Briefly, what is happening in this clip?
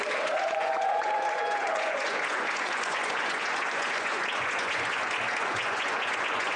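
Audience applauding steadily.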